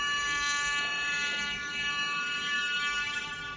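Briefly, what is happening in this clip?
Long horn sound of a Minitrix N-gauge ČD class 750 diesel locomotive model's sound decoder, played through its tiny onboard speaker.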